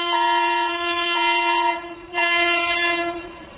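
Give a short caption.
Electric locomotive's two-tone horn sounding as the train approaches.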